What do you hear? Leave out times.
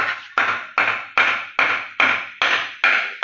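Hammer tapping on metal parts of an automatic transmission being dismantled.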